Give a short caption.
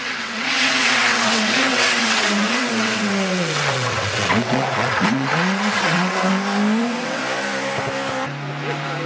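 VW Golf Mk1 rally car engines revving at full throttle through the gears on a series of passes. The pitch climbs and drops again and again with each gear change and drive-by, with short breaks where one clip cuts to the next.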